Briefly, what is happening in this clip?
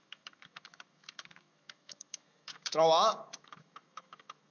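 Typing on a computer keyboard.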